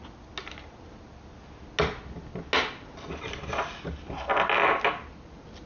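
A small spoon clinks twice against a glass jar, then scrapes and rustles through dried loose herbal tea as it is scooped out, the rustle loudest near the end.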